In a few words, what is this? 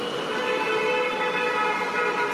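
horn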